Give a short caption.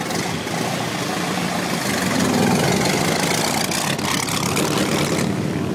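The 1915 Hispano-Suiza's 18-litre V8 engine running with a heavy, steady note.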